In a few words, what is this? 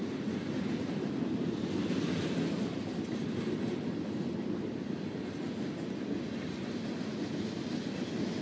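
freight train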